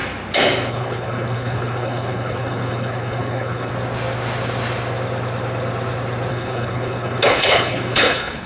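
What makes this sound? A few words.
crane hoist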